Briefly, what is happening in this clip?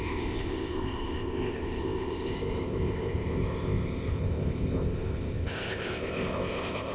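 Jet noise from Blue Angels F/A-18 Hornets flying past, with abrupt changes where the footage is cut.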